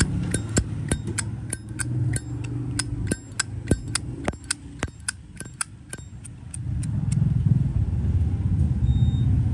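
A 1998 high-polish chrome Zippo windproof lighter's lid is flicked open and snapped shut over and over, about three sharp metallic clicks a second, each with a short high ring. The lid sound is crisp and good. The clicking stops about six and a half seconds in, leaving a low background rumble.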